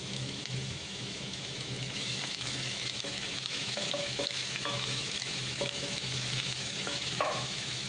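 Chopped ginger and garlic sizzling steadily in hot oil in a stainless steel pot, stirred with a wooden spatula that scrapes the pan bottom a few times. A steady low hum runs underneath.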